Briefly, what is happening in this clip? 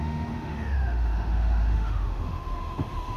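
Caterpillar wheel loader's diesel engine revving up and down as it works, scooping sand and tipping it into a dump truck, with a whine that glides up and down in pitch several times.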